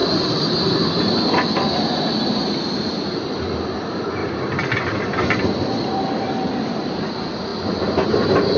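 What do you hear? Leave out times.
Blackpool Flexity 2 tram running along street track.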